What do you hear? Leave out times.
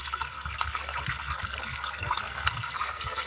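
Steady stream of water pouring from a solar irrigation pump's outlet pipe and splashing into a muddy puddle.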